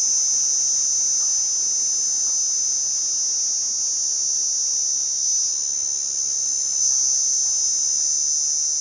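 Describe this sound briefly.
Cicada singing.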